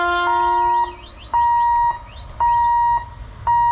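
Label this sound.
train horn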